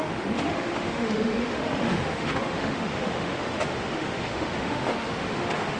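Steady rushing noise of falling water under faint voices, with a few light footstep clicks on stone steps.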